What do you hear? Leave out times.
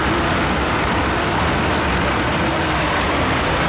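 Diesel railcar engines of a limited express train running at a standstill or moving slowly, a steady loud drone.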